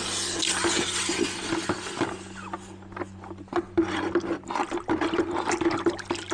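Hot, freshly bent metal pannier bracket plunged into a bucket of water to quench it: a sharp hiss at the start that fades over a second or two, then water sloshing and the metal knocking and clinking against the bucket as it is swished around.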